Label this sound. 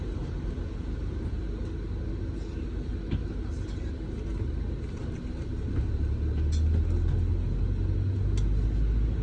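bus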